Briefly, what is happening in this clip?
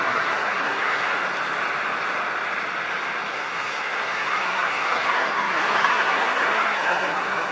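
Highway traffic.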